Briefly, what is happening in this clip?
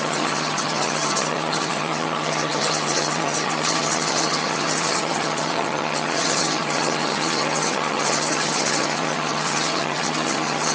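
Pickup truck engine running steadily while driving over a rough dirt road, heard from inside the cab, with irregular rattles and knocks from the cab as it bumps along.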